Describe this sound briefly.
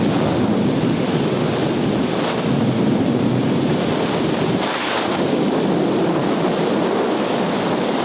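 Wind rushing steadily and loudly over a camera microphone mounted on a hang glider.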